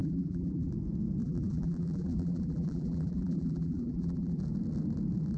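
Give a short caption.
Steady deep rumble of a Boeing 737-800's CFM56-7B engines and rushing air, heard inside the cabin from a window seat while the airliner descends on approach to landing.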